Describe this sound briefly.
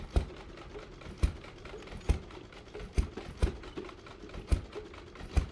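Miniature Case hay press running off a belt from a small stationary engine.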